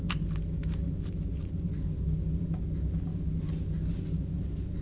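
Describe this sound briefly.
Steady low electrical hum.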